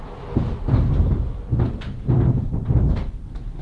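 A planchette sliding across a wooden Ouija board: an uneven scraping broken by small knocks as it shifts and stops under the fingers.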